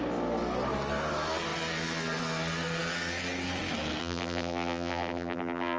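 Racing engines at high revs on the circuit, heard from trackside, their pitch gliding up and down; near the end one vehicle passes close and its pitch drops.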